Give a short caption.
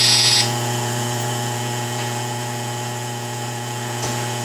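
Ikea induction cooktop element running with a loud high whine over a steady hum and several fixed tones, noise the owner blames on interference from a Mitsubishi heat pump.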